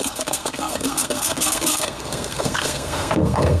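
Hand trigger spray bottle squeezed several times, each pump a click with a short hiss of isopropyl alcohol spraying into the fork lowers, over about the first two seconds. A single dull thump comes near the end.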